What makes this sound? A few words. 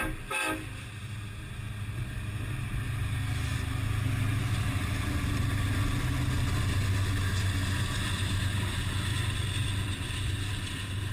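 freight train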